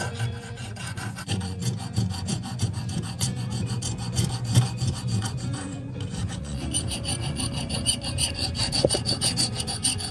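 Hand file rasping across the edge of a 50 euro cent coin ring, whose Nordic gold is a brass-like alloy, in quick, evenly repeated strokes. The strokes break off for a moment a little past the middle and then resume.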